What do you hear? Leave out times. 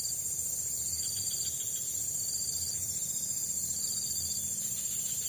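Insects calling: a steady high-pitched trill.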